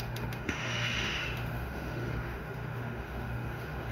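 A soft breath through the nose about a second in, lasting under a second, after a few faint clicks, over a steady low room hum.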